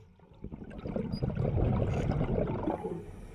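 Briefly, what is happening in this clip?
Scuba diver's exhaled bubbles from the regulator, heard underwater.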